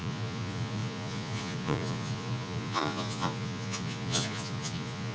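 Diced ube dropped with a splash into a stainless steel pot of simmering coconut milk, then stirred with a ladle that knocks against the pot several times, the sharpest knock a little before the middle.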